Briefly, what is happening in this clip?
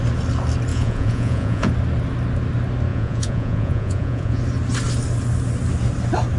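A steady low machine drone, with a few light clicks and taps scattered through it.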